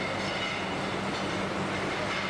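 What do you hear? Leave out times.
Motorcycle wheel rim roll forming machine running, its forming rolls working a metal strip: a loud, steady mechanical hum with metallic rattle and a high whine that comes and goes.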